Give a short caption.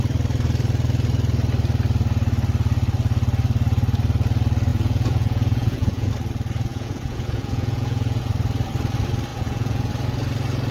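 Farm vehicle engine running steadily, driving across the field at a constant pace.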